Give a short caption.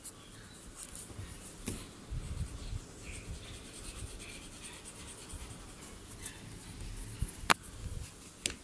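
Graphite pencil scratching and rubbing on a paper tile as it shades.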